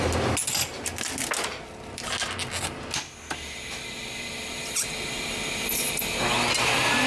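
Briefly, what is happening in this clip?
Clicks and knocks of a lens and metal fixtures being handled.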